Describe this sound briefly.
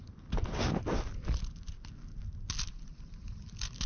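Irregular rustles, scrapes and clicks of hands handling a fidget spinner and brushing against fabric sleeves close to the microphone.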